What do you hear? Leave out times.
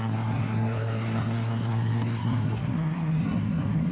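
Aircraft engine droning overhead: a steady low hum that shifts in pitch a couple of times.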